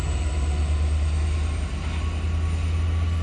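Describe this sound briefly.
Double-stack container freight train rolling past at a crossing: a steady, heavy low rumble of the railcars going by, with a faint thin tone drifting slowly upward in pitch.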